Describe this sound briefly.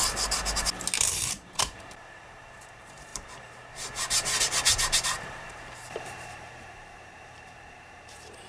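A foam paint dauber dabbed rapidly against a plastic transparency stencil.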